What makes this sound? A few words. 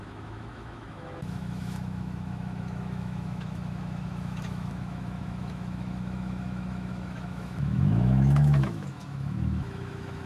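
truck engine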